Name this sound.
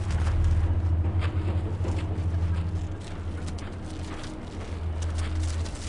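ambient rumble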